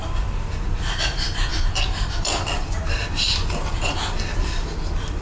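A woman breathing hard in excitement, with a few short breathy gasps, the clearest about two and three seconds in.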